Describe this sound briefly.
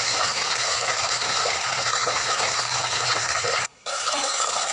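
Shallow stream flowing steadily over rocks, a continuous trickling of water.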